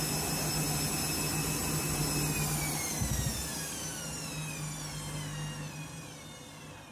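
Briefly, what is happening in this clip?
Front-loading washing machine running with a steady low hum.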